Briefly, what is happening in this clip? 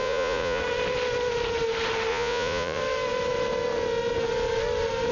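Whine of an FPV 250 racing quadcopter's 2300 kV brushless motors and propellers, heard from the camera on board the quad. The high pitch holds steady with small rises and dips as the throttle shifts.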